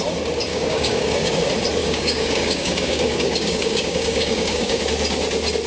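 Uerikon-Bauma Bahn No. 3 steam locomotive running past, with a low rumble, steam hiss and scattered clicks, loudest about two to three seconds in and then slowly fading as it moves away.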